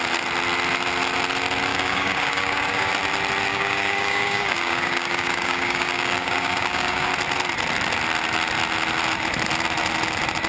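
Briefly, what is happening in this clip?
2015 Yamaha R3's 321cc parallel-twin engine, fitted with an aftermarket muffler, pulling hard at racing speed: its pitch climbs and drops sharply at gear changes several times. Heavy wind rush runs under it.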